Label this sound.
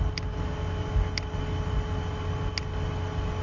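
computer mouse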